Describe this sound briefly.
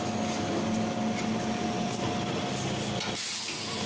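MEMU electric train running, heard from on board: a steady hum and rumble.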